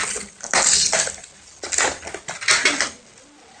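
Cardboard box and its plastic insert handled, rustling and clattering in several short, irregular bursts as the darts are taken out.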